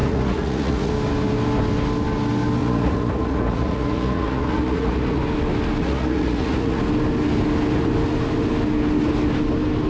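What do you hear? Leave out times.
Speedboat engine running steadily at speed, with the continuous rush of water and spray off the hull.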